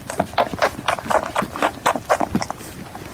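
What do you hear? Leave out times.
Cocker spaniel puppies suckling from their mother: a faint, quick, irregular run of wet slurping and smacking clicks.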